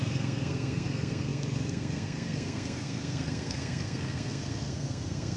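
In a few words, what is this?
vehicle engine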